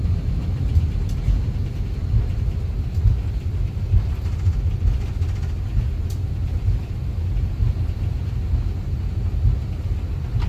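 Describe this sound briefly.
Airbus A330-200 cabin noise while taxiing in after landing: a steady low rumble from the idling engines and cabin air, with a few faint clicks.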